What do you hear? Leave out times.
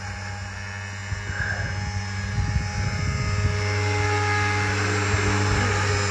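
Align T-Rex 450 electric RC helicopter flying: a steady high whine from its motor and gears with the rotor whirring.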